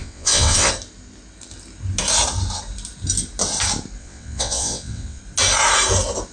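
A flat metal spatula scrapes and stirs thick wheat-flour porridge around a metal kadai, in about five separate strokes with short pauses between them.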